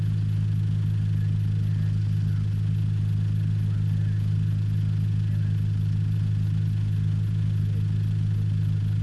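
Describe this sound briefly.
Land Rover Discovery's engine running at steady low revs, a constant drone that holds the same pitch and level as the vehicle crawls along a rutted dirt track.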